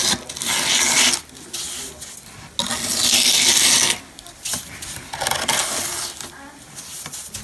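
Metal scraper blade drawn over a carved wooden panel, pushing off wet bicarbonate-and-vinegar stripping paste in about four scraping strokes, the longest and loudest about two and a half seconds in. The paste is being lifted to strip the old wax finish.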